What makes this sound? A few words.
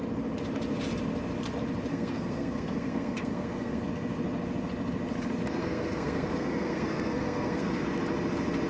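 train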